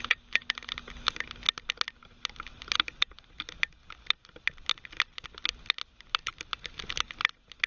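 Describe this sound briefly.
Heavy rain.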